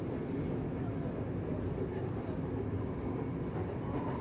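Taipei Metro C301 steel-wheel train heard from inside the car as it gathers speed: a steady rumble of wheels on rail. A faint steady whine joins about four seconds in.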